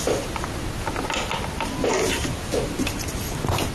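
A few faint, sparse clicks and light taps of a steel gauge block being handled and turned against sewing-machine parts. The sharpest tap comes near the end.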